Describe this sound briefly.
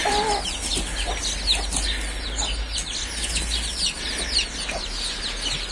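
Backyard hens clucking now and then, faint, over a steady low rumble.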